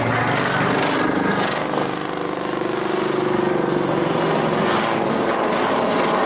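Military helicopter, a Westland Lynx, flying an aerobatic display: steady rotor and turbine noise with a fast rhythmic rotor thump that is clearest a couple of seconds in.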